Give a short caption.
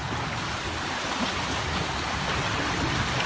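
Stream water rushing steadily below a footbridge.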